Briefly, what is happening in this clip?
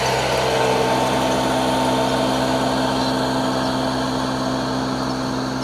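A steady machine hum.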